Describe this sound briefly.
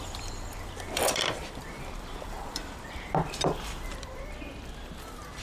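Metal spoon and spatula tapping, clinking and scraping against a metal baking tray and plates while baked salmon is lifted out and served: scattered light knocks and clicks, with a few louder scrapes, over a low background rumble.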